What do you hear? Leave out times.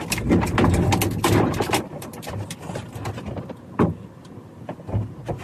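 Large hinged wooden display cabinet being opened, its doors swung wide.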